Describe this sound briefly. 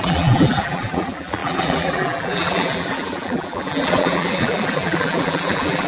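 Off-road 4x4's engine running under load as it crawls a rocky trial section.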